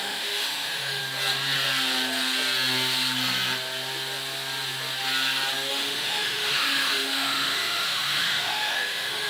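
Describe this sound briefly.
Electric orbital sander running steadily on a wooden door panel, its motor hum wavering slightly in pitch as it is pushed across the board.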